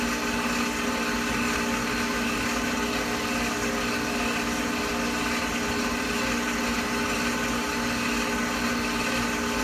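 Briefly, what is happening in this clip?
Film projector running with a steady motor whir and hiss.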